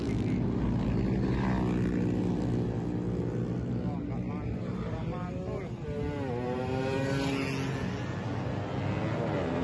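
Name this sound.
motorcycle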